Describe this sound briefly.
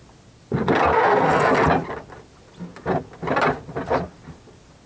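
A wooden cabinet drawer being pulled out and handled: scraping, rattling bursts.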